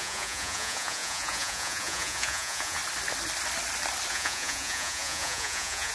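Water falling and splashing steadily in an illuminated fountain cascade, a constant rushing hiss with small drop ticks scattered through it.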